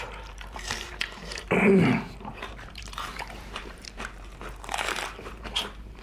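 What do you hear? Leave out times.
Chewing and crunching as two people bite into lettuce leaves and raw onion with pig's feet curry and rice.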